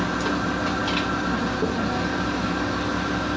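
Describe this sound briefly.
Steady mechanical drone of a fishing boat's engine and deck rope hauler running while crab traps are hauled, with a few sharp clicks and knocks now and then.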